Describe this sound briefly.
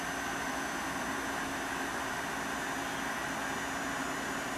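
YCM Supermax 4-axis CNC vertical machining center running its program without cutting.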